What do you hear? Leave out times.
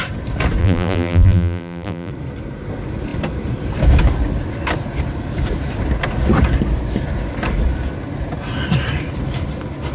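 Inside the cabin of a Suzuki Jimny creeping down a steep rocky track: a steady low rumble broken by irregular thumps and knocks as the tyres drop over rocks and the body and suspension jolt.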